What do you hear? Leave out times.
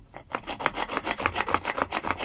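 An animal bone being ground against a rough stone in rapid back-and-forth rasping strokes, abrading it into shape for a dagger.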